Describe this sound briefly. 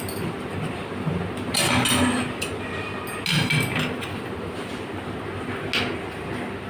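Steel spoon clinking and scraping against a small stainless-steel bowl while stirring milk into melted chocolate. There are a few separate clinks.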